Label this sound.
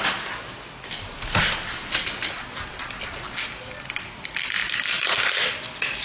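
plastic bag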